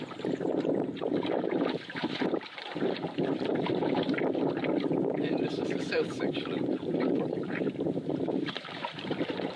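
Wind gusting across the microphone with water lapping and splashing at the hull of a canoe being paddled over choppy water, an uneven rushing noise with a brief lull about two and a half seconds in.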